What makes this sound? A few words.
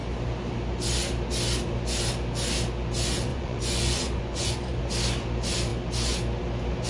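spray can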